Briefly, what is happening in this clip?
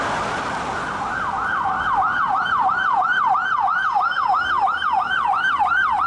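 Emergency vehicle sirens passing in street traffic. A short two-tone siren gives way to a slow wail rising and falling.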